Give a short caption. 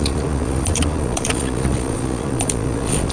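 Scattered sharp clicks of someone working a computer's keys and mouse, some in quick pairs.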